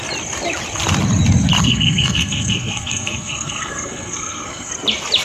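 Kitchen knife slicing raw potato onto a small wooden board, with a few sharp taps of the blade on the board near the end. A bird's quick run of small ticking calls and a low rumble sit in the middle.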